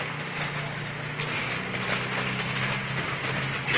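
Thick clear plastic vacuum storage bag packed with clothes crinkling and rustling with many small crackles as it is pressed down and its edge pinched closed by hand, with a steady low hum underneath.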